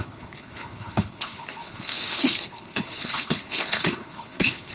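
Irregular light knocks and clicks, about two or three a second, with a short crinkly rustle around two to three seconds in.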